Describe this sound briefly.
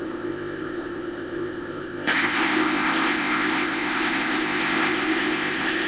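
Kawasaki Z1's air-cooled inline-four idling steadily through a PAMS four-into-one collector exhaust.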